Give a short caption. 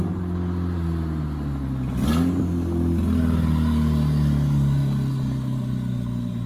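Volkswagen GTI's 2.0-litre turbocharged four-cylinder running through a straight-pipe exhaust made of PVC pipe: very loud, its pitch climbing and dropping back several times as the car accelerates through the gears.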